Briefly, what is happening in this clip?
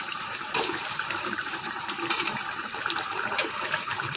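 Thick curry gravy simmering and bubbling in an aluminium kadai, a steady sputtering hiss. A few sharp metal clinks come as a spatula pushes fried boiled eggs off a steel plate into the pan.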